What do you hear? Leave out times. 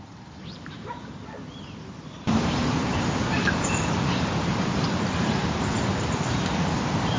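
Small birds chirping and calling over a quiet outdoor background.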